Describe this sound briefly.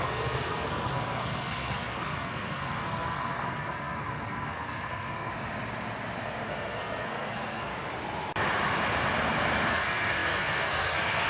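Boeing 737-800's CFM56-7B jet engines.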